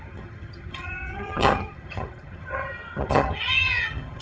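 Domestic cats meowing, three calls, the last rising and then falling in pitch, with a sharp click about one and a half seconds in.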